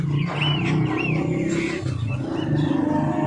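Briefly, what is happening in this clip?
Motorcycle engine running, a low pulsing drone that grows steadily louder as the bike approaches.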